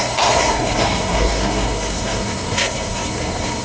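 Steady low hum of room tone, with one sharp knock about half a second in and a fainter tick near the three-second mark.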